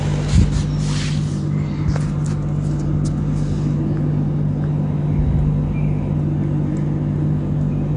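Steady low mechanical hum with a few fixed pitches and no change. A single thump comes just over half a second in, and a few faint clicks follow.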